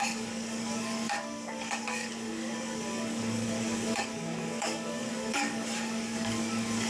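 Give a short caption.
Chicken thigh pieces sizzling in oil in a stainless steel skillet as a metal spoon turns them over.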